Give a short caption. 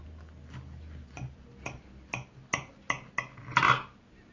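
Knife slicing a baked semolina cake in a glass baking dish, the blade giving irregular light clicks and taps against the glass as it cuts.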